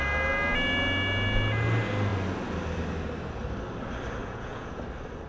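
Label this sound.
ambulance siren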